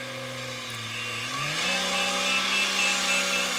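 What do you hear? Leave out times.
Komatsu WA350 wheel loader's diesel engine running under load, its revs dropping sharply and climbing again several times as the loader shuttles between forward and reverse. In stretches a high, rapidly pulsed reversing alarm sounds, the reversing sound that the owner finds odd.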